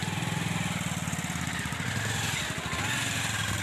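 Motorcycle engine running at low speed close by, with a rapid pulsing exhaust note; it eases off about two and a half seconds in and picks up again near the end.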